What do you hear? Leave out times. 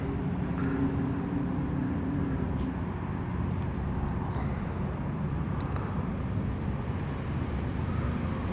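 Steady city traffic noise with a low hum while the bike stands still.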